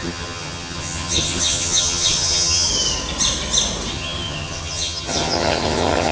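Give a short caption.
Several songbirds singing at once: repeated high chirping phrases, rapid trills and descending runs of notes.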